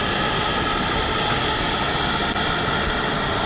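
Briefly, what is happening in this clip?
Steady whine and rush of jet engines running at idle on the apron, over the low running of the pushback tug's engine.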